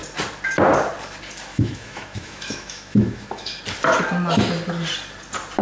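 Wooden rolling pin knocking and rolling on dough over a cloth-covered counter: a series of dull knocks about a second apart.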